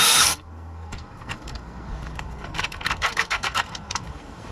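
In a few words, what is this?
power screwdriver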